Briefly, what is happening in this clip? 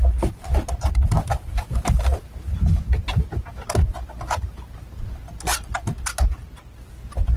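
Scattered light clicks, taps and soft knocks in irregular clusters as items are handled and set in place in a wire-grid guinea pig cage.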